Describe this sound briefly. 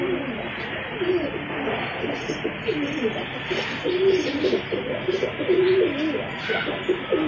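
Male highflyer pigeons cooing.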